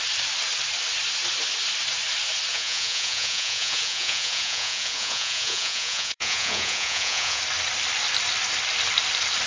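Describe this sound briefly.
Oil sizzling steadily in a frying pan as small whole marinated birds fry, with scattered small crackles over the hiss.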